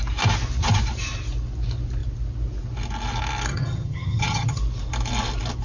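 Water monitor feeding on chopped raw meat in a plastic tub: small wet snaps and scrapes as it bites, with two sharp knocks about half a second in, over a steady low hum.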